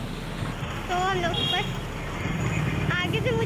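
Busy street ambience: a steady bed of traffic noise, with high-pitched voices calling out nearby, once about half a second in and again near the end.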